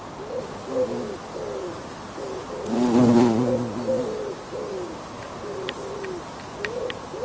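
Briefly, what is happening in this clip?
Bumblebee buzzing close by as it forages on flowers.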